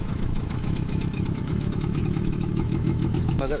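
Small outboard motor, pull-started by hand, running steadily with a rapid even beat. A man's voice comes in near the end.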